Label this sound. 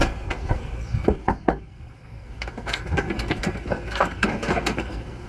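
door knock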